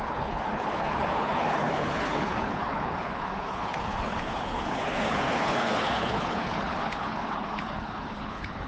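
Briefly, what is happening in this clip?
Wind and road noise on the action-camera microphone of a moving road bike: a steady rushing with low buffeting rumble.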